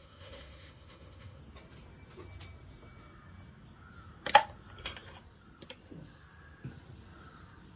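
Kitchen prep handling sounds: light taps and rubbing, with one sharp clink of a utensil or dish about four seconds in, followed by a few softer knocks.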